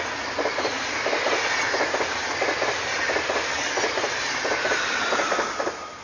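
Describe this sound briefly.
Swiss SBB intercity passenger train passing at speed.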